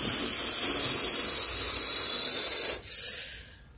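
A man blowing out a long breath through pursed lips, a steady hiss of air lasting about three seconds, followed by a second short puff.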